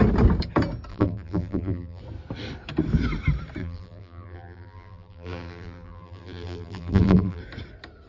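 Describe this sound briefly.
A wooden house door being pushed and pulled back and forth, with repeated knocks and scrapes against its frame, mixed with an old woman's exclamations.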